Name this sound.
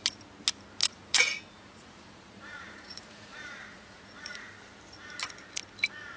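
crow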